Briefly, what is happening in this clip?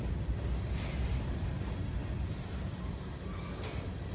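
Freight cars of a mixed freight train rolling steadily past: a continuous rumble with wheels clacking over the rail joints and a few brief high wheel squeals.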